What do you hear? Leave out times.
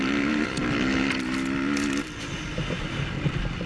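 Sport quad engines racing on a dirt track. The rider's own engine, heard close up, revs up and drops back again and again through the corners, with the quad ahead also running.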